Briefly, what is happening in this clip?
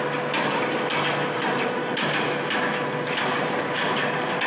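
Workshop assembly noise: scattered metallic clicks, clinks and knocks from hand work on metal parts, over a steady machine hum.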